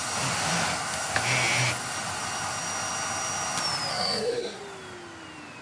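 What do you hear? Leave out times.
Siemens Z 7.0 allergyPlus vacuum cleaner running steadily with a whine, described as one of the quiet models.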